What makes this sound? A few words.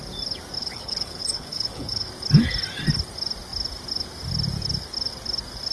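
insect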